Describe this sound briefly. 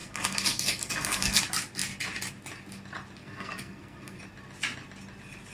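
Large knife cutting into the crisp skin of a whole roast suckling pig: rapid crackling clicks in spells.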